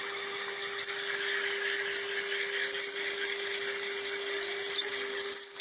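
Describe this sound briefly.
Vertical slow juicer running steadily while it presses kale and other produce. Its motor holds one steady hum, with a few sharp clicks from the produce being crushed.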